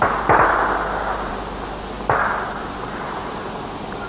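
Gunshots in open country: three sharp reports within the first second, two of them close together, and a fourth about two seconds in, each with a trailing echo.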